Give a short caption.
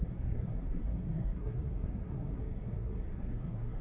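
Car driving at low speed, heard from inside the cabin.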